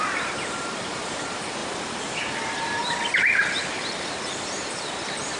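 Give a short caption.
Japanese bush warbler (uguisu) singing.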